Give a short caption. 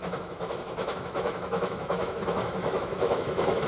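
LBSC A1 Terrier 0-6-0 tank engine hauling a train of coaches past.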